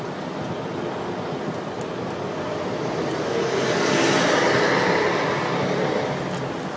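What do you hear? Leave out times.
City road traffic at a junction.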